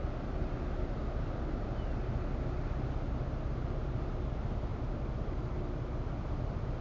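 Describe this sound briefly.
Ferry Kuniga's engines running as she manoeuvres in the harbour: a steady low drone with a faint hum that comes and goes.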